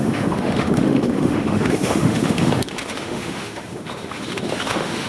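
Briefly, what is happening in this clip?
Steady wind and water noise on a small open boat, with scattered clicks and knocks.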